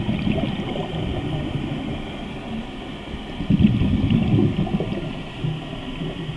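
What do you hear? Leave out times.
Scuba diver breathing through a regulator underwater.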